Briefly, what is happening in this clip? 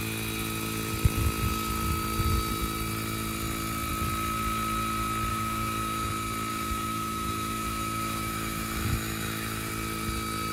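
Vario scale model Chinook radio-controlled helicopter hovering, its tandem rotors and drive giving a steady, unchanging whine with one strong high tone.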